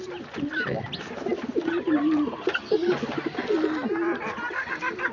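Pigeons cooing over and over in short wavering calls, with brief higher bird chirps scattered between.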